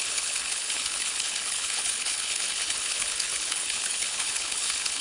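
Dry esparto grass stems rustling softly as they are handled and pulled through the hands, over a steady faint high hiss.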